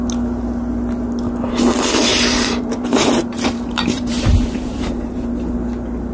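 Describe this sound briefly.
Close-up eating sounds.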